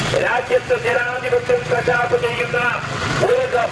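A man's voice speaking continuously over a low, steady hum.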